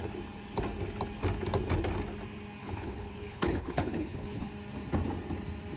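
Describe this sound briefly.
Kenworth garbage truck with a Leach 2RIII rear-loader body, its diesel engine running while plastic carts and bags bang against the hopper in repeated sharp knocks.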